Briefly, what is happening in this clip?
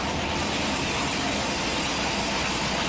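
Sawmill band saw running steadily as its blade cuts lengthwise through a hard teak log, a loud continuous rush of machine and cutting noise with a metallic squeal.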